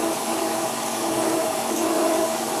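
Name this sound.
lathe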